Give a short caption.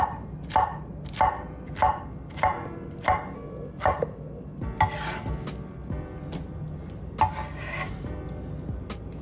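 Chef's knife dicing pineapple on a wooden cutting board.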